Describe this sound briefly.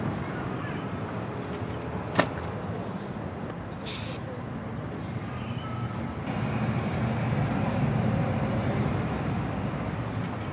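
Street ambience.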